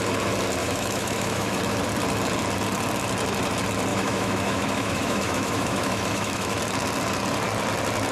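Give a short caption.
Nostalgia funny car engines, supercharged V8s, running at a loud, steady idle.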